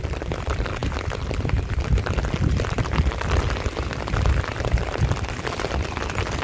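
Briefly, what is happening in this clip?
Steady rain: an even hiss of falling drops over a low, uneven rumble.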